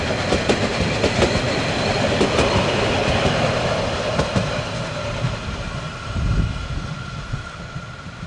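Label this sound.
steam train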